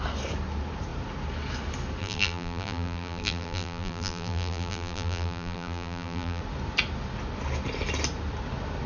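Close-up eating sounds: a person chewing fried food, with scattered short crisp clicks from bites and the mouth, and a sip from a spoon near the end.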